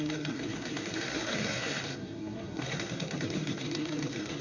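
Table-mounted sewing machine with a binder attachment running, stitching bias tape into a strap with a fast, even needle rhythm over a steady motor hum. The stitching breaks off for about half a second a little over two seconds in, then resumes while the hum carries on.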